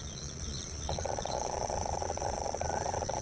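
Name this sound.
frog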